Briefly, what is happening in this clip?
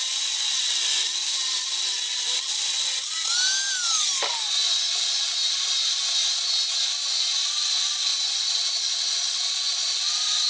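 Large angle grinder with a cut-off disc cutting into a steel railway rail: a steady high whine whose pitch sags several times as the disc is pressed into the cut.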